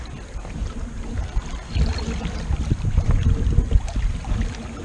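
Wind buffeting the microphone in uneven gusts over the rush of sea water past the stern of a sailing yacht under way.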